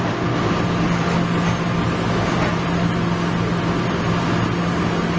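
An ultrasonic cleaning tank with a degassed fine-bubble liquid circulation system running, its water churning. It makes a steady low hum with a fainter higher tone over an even hiss.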